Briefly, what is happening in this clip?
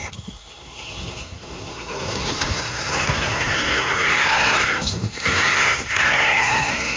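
Electric motors of RC crawler trucks whining as they drive through deep snow, the pitch rising and falling with the throttle. There are two spells of revving.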